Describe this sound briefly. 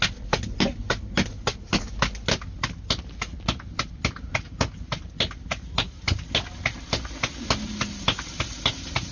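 Bulani frying in hot oil in a large aluminium pot over a wood fire: a low steady sizzle.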